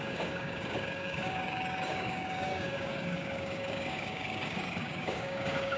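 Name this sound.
level crossing alarm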